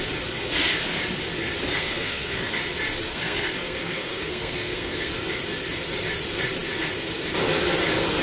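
Steam radiator hissing steadily, a constant hiss that gets slightly brighter near the end.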